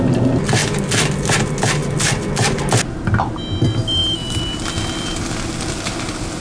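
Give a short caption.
Seaweed soup bubbling at a simmer in a cast-iron pot as the lid is lifted off with a light clink.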